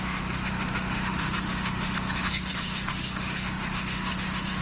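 Barnacles being scraped off a boat's propeller: a continuous run of quick, irregular rasping scrape strokes.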